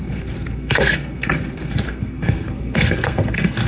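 Metal spoon stirring mayonnaise and cucumbers in a mixing bowl: soft wet mixing with irregular knocks and scrapes against the bowl, the sharpest about a second in, about three seconds in and near the end.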